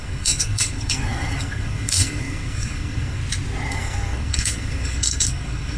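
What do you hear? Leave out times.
Allen key unscrewing a small screw from a 3D printer's hotend fan shroud: scattered light clicks and ticks of the metal key in the screw and the handled shroud.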